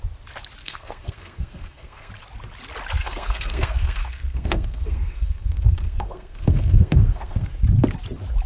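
A hooked bass splashing at the surface beside an aluminum fishing boat for a second or two about two and a half seconds in, followed by several knocks and thumps against the boat as the fish is lifted aboard. A low wind rumble on the microphone runs underneath.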